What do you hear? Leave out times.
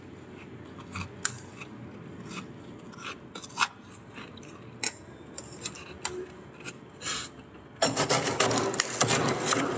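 Metal spoon scraping built-up frost off the inside of a freezer.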